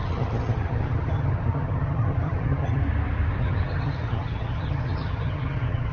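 Steady low rumble with a faint hiss.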